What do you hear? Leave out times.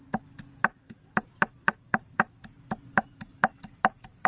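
Cleaver chopping ginger on a thick wooden chopping block.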